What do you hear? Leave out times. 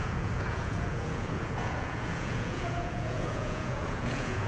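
Ice hockey rink ambience during play: a steady low rumble with passing swells of scraping, hissing noise from skates on the ice.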